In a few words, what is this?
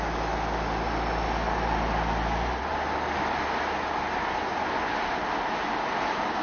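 road noise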